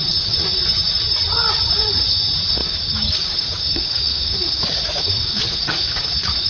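Steady high insect chorus of crickets or cicadas, with a low rumble underneath and a few faint clicks in the second half.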